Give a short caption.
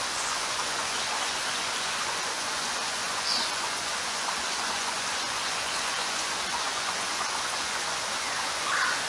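Steady rain.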